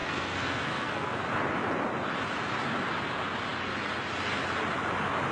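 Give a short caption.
Steady rush of wind over a skydiving camera's microphone in freefall at about 150 mph, an even noise with no breaks.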